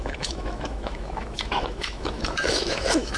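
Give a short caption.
Close-miked chewing and wet mouth sounds of someone eating soft braised pork belly and rice, with many small sharp clicks throughout, some from chopsticks tapping the bowls.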